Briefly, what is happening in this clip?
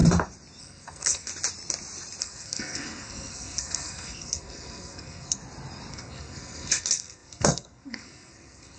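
Rustling and handling noise of hands working among a pinball machine's wire bundles and switch stacks.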